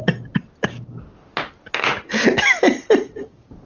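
A man laughing in breathy bursts, with a few short clicks in the first second.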